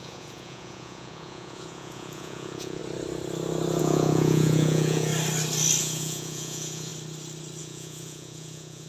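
A motor vehicle passing by, its engine hum swelling to a peak about three and a half to four and a half seconds in and then fading away.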